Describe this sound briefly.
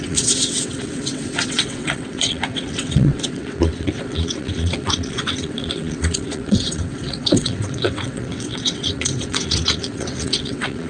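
Close-miked chewing of a mouthful of butter chicken, with many small wet mouth clicks and smacks at an irregular pace.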